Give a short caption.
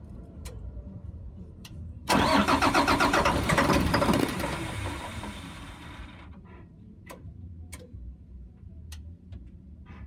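2003 Blue Bird All American school bus engine cranking on its starter.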